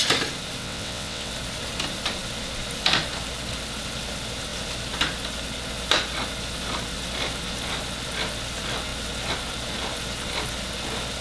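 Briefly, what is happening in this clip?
Chicken pot pie filling sizzling steadily in a pot on a gas stove, with scattered knocks and clatters of pans and utensils.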